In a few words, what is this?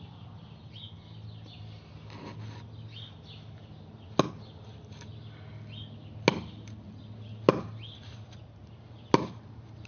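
knife chopping wood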